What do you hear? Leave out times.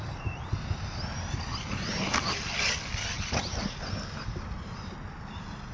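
Reely Raptor 6S electric RC car running on a 4S battery over a dirt track: the motor whine rises and falls as it speeds up and slows, over a steady noisy rumble.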